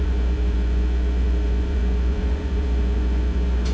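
Steady, low electrical mains hum with a few fainter steady overtones above it, unchanging throughout; a faint brief scratch is heard near the end.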